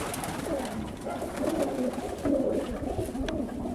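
A loft full of domestic pigeons cooing together, many overlapping low coos at once, with a few sharp clicks.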